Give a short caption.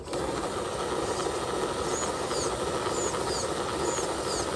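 The electric motor and gearbox of a radio-controlled Hino 500 model truck run steadily as it tows a loaded trailer, a whirring with gear chatter.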